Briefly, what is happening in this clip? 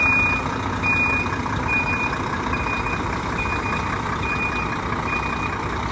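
Volvo FH truck's diesel engine running as the tractor unit manoeuvres, with a couple of short hisses.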